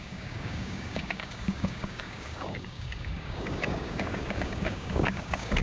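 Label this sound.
wind noise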